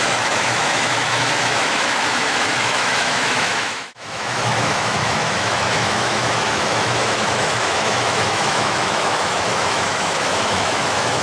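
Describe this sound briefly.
Model trains running on the layout's track.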